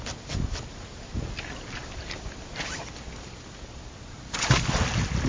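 Rope and magnet being handled and thrown for magnet fishing: a few light clicks and rustles, then about four and a half seconds in a sudden loud rush of noise that carries on to the end.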